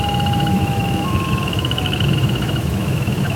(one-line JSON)
{"title": "Tall Grass Prairie - A coyote is howling during the night, in the Tall Grass Prairie, Oklahoma, USA", "date": "2013-05-10 22:00:00", "description": "A coyote yelling when a plane is passing by, during the night, in the Tall Grass Prairie. Some cricket are singing too. Sound recorded by a MS setup Schoeps CCM41+CCM8 Sound Devices 788T recorder with CL8 MS is encoded in STEREO Left-Right recorded in may 2013 in Oklahoma, USA.", "latitude": "36.71", "longitude": "-96.39", "altitude": "266", "timezone": "America/Chicago"}